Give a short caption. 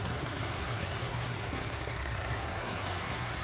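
Diesel farm tractor engines running steadily.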